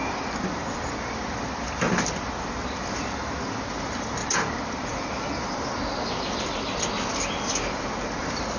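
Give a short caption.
Woodpecker and pigeon at close range.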